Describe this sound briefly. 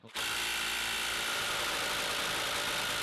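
Cordless DeWalt impact gun hammering on a steel nut that has all but stalled, with the fin-head bolt crushing into the oak and the nut hardly turning.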